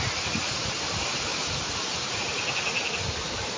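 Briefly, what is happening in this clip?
A steady rush of flowing stream water.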